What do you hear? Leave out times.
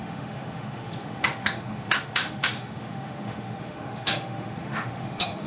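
A steel ladle stirring chicken curry in a metal karahi, clinking and scraping against the pan in irregular clusters of knocks. A faint steady whine runs underneath.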